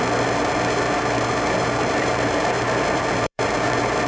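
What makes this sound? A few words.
recording noise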